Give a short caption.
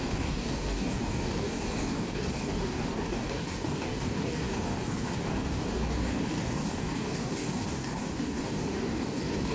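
Empty steel coal hopper cars of a freight train rolling past at close range: a steady, loud noise of steel wheels running on the rails.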